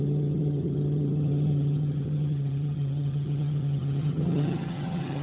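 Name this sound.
car engine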